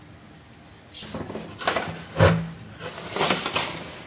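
Handling noise on a wooden work board: a few light knocks and rustles, starting about a second in.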